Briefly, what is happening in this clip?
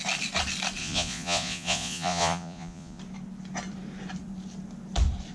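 A kitchen knife cutting and scraping a raw lingcod fillet on a plastic cutting board.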